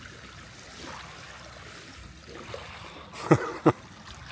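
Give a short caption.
Lake water lapping and trickling at the shore.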